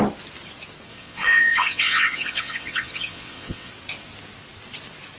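A sharp clink of china crockery about one and a half seconds in, followed by about a second and a half of tea pouring from a teapot. A few small knocks of crockery are heard around it.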